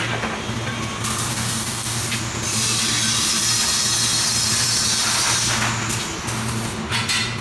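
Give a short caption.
Steel seat-bracket frame parts clanking and knocking as they are handled and set on a metal welding table, over a steady low electrical hum.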